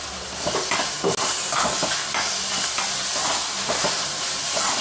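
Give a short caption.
Onions and tomatoes sizzling in a frying pan on a gas stove.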